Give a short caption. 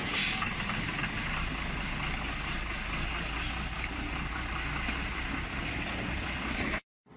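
Loaded log truck's engine labouring at low speed over a rough, rutted track, with several short hisses and creaks.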